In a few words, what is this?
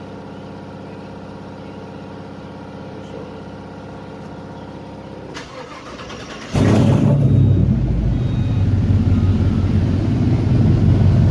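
car engine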